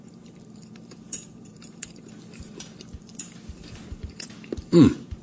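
Small clicks and clinks of clam shells and a fork against a ceramic plate during eating, with some chewing. About five seconds in comes the loudest sound, a brief vocal sound falling in pitch.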